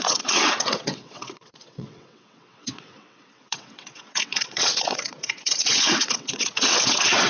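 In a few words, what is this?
card pack wrapper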